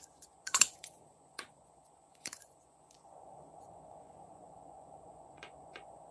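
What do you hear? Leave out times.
Sharp clicks and knocks from handling plastic lipstick tubes.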